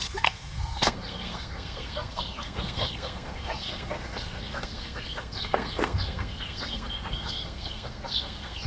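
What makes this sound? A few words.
duckling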